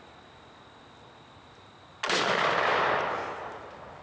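Flintlock black-powder fowler firing at a clay target: one sudden loud report about two seconds in, trailing off over about a second and a half.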